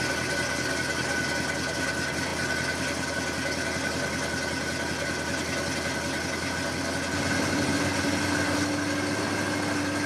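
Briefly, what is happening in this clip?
1963 Chevrolet C10 rat rod's engine idling steadily just after a cold start, with a thin, steady high whine over the idle.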